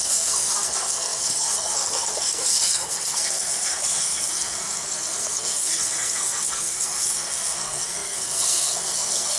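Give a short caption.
Engine of a high-pressure drain jetter running steadily.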